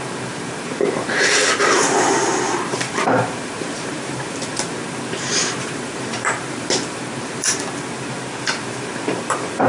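Scattered sharp clicks made by a person, about a dozen at uneven intervals, with a breathy blow about one and a half seconds in; the loudest click comes about three seconds in and a quick cluster near the end.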